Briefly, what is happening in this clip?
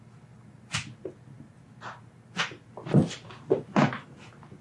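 Foot and toe joints popping under chiropractic manipulation: about a dozen short, sharp cracks at irregular intervals, with soft handling noise between them.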